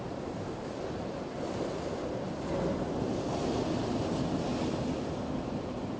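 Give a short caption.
Ocean surf.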